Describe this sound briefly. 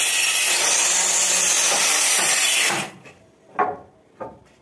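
Handheld angle grinder cutting into the wooden window-frame timber in three long runs that start and stop abruptly.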